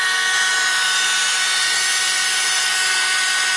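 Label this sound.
gyroscope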